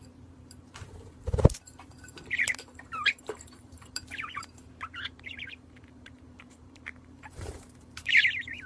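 A small white parrot chirping in short bursts while it scrabbles inside a glass tumbler, with small clicks of claws and beak on the glass and two louder knocks, about 1.5 s in and near the end.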